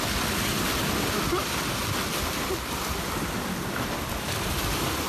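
Sea waves washing and breaking against a rocky shore, a steady rushing, with wind buffeting the microphone.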